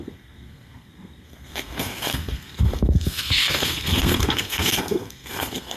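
Paper rustling and crinkling as a page of a lined legal pad is lifted and flipped over. It starts about one and a half seconds in, is loudest in the middle with quick sharp crackles, and fades out near the end.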